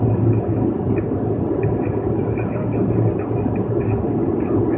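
Steady drone of a small single-engine propeller airplane's engine and propeller in cruise, heard from inside the cockpit.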